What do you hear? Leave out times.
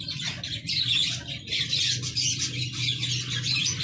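Many small birds chirping continuously over a steady low hum.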